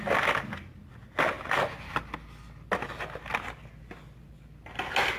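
Hot Wheels cars in plastic blister cards being handled and stacked: a string of short crinkling and clacking sounds of plastic and card, about half a dozen over a few seconds.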